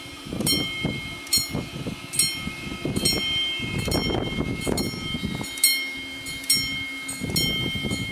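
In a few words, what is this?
crossing bell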